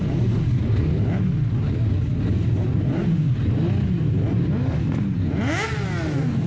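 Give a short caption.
Several Kawasaki sport motorcycles running together at the kerb. Their engines idle with occasional blips.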